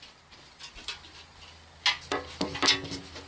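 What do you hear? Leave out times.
Camera handling noise.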